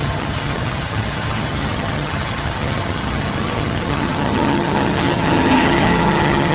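Steady rain falling, an even hiss. About four seconds in, the low engine hum of a passing motor vehicle swells over the rain and eases off again near the end.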